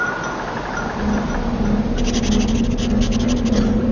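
Quill pen scratching on paper in quick, uneven strokes, starting about halfway through, over a low steady hum.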